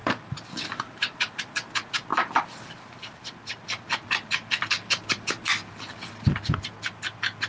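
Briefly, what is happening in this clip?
Chalk ink edger rubbed along the edges of cut paper pieces in quick runs of short, scratchy strokes, inking them. A few louder taps stand out among the strokes.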